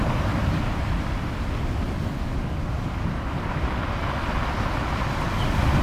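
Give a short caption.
Wind buffeting the microphone over the steady rush of rough sea breaking along a cruise ship's hull.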